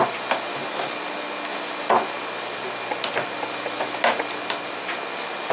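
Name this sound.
ink tank bung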